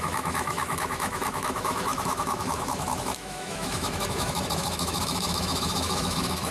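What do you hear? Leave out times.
Small motor-driven wire saw buzzing steadily as its thin wire cuts a groove around a plastic syringe barrel.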